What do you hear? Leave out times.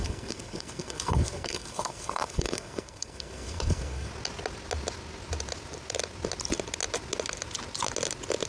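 Crisp, close-miked crunching and chewing of hard, dry edible clay pieces, such as multani mitti (fuller's earth) cubes and grey clay chunks: many sharp bites and crunches in an uneven run.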